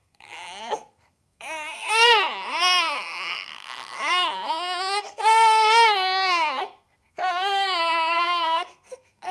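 Newborn baby crying in a string of wailing bouts, each rising and falling in pitch, with short breaths between them. The longest wail comes about halfway through.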